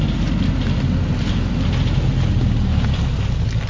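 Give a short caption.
Thaco Forland FC950 4WD truck's diesel engine labouring steadily up a steep dirt slope, a low drone, with the chained tyres crackling and snapping over cut acacia branches.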